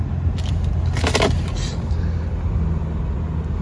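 Steady low hum of a 2017 Ford Edge Titanium idling, heard from inside the cabin, with a brief rattle about a second in.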